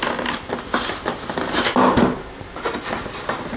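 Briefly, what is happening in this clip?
Irregular rustling, scraping and knocking of a cardboard box and a paper packet being moved about.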